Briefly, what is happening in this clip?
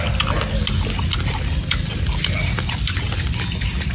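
Close-up mouth sounds of a person chewing grilled pork head.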